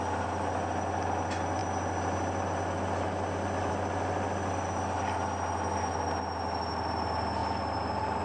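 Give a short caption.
Hoover Dynamic front-loading washing machine spinning a slightly unbalanced load.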